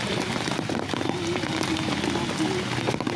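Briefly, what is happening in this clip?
Steady rain falling, with frequent sharp drop hits close by.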